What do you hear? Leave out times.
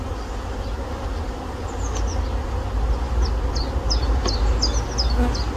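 Honeybees buzzing steadily around an open hive, with a few short, high chirps coming and going.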